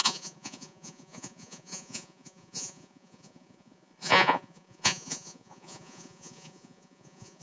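Spatula stirring and scraping sticky glutinous-rice dough in a stainless steel bowl: soft scrapes and a run of small clicks, with one louder knock about halfway through and a smaller one just after.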